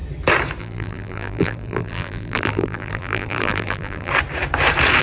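Paperboard cheese box being forced open by a thumb at its perforated tab: scattered cracks and rips of cardboard, with a longer, louder tearing rip near the end.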